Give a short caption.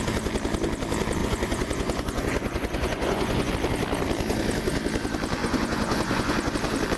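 Helicopter running on the ground with its rotor turning: a steady, rapid blade chop over the engine drone.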